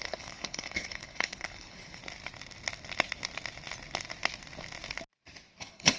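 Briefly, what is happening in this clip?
A heap of freshly cut green cannabis plants burning, with dense, irregular crackling and popping.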